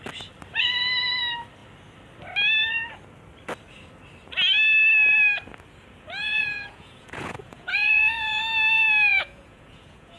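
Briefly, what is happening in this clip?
Calico kitten meowing over and over.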